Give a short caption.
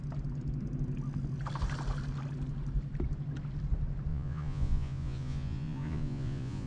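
Boat motor humming steadily at one low pitch, with wind rumbling on the microphone. A few short hissing rushes of noise rise over it.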